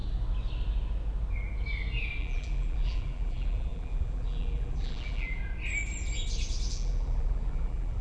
quite Sunday afternoon evening in spring
(Sony D50, Primo EM172)
Berlin, Germany, April 2014